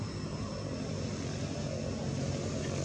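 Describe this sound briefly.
Steady mechanical drone like an engine running, with a continuous low hum.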